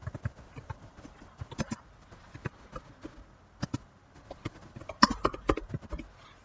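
Irregular light taps and clicks, scattered through, with a denser and louder cluster about five seconds in.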